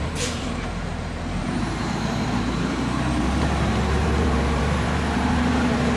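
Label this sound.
garbage truck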